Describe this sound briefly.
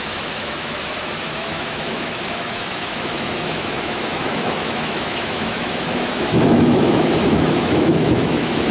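Thunderstorm.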